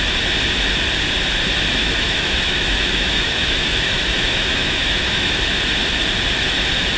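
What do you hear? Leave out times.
Fast mountain-stream water rushing over rocks: a steady, even hiss.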